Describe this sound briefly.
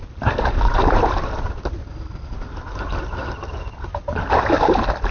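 Hooked golden dorado splashing and thrashing at the water surface while being played on the line.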